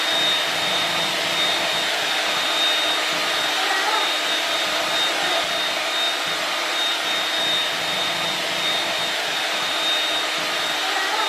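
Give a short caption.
Electric hand mixer running steadily with a high whine, its beaters whipping egg whites and sugar into a stiff meringue foam.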